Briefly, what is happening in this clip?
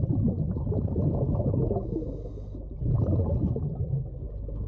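Diver breathing underwater through a scuba regulator.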